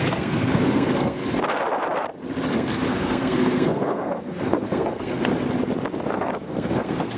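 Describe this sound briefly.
Strong wind rushing over the microphone, its level rising and falling with the gusts, over the wash of choppy sea waves.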